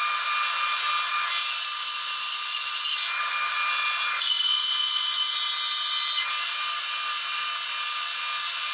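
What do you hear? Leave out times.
Milling machine end mill cutting into the side of a cast-aluminium LS1 power steering pump and alternator mount: a steady, high-pitched cutting whine whose tones shift as the cut is fed.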